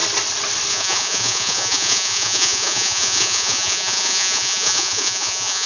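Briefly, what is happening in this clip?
Masala of onion paste, ginger-garlic paste and ground spices sizzling steadily as it fries in oil in an aluminium kadhai, stirred with a steel spoon.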